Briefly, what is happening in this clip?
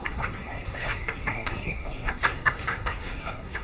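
Aseel chickens clucking.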